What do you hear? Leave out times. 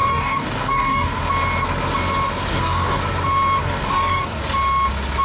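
1995 International 4900 dump truck's diesel engine idling steadily.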